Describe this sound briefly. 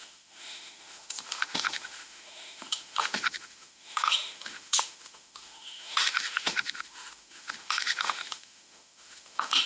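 Slime squeezed and squished in the hand.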